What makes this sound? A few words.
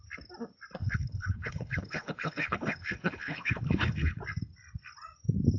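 duck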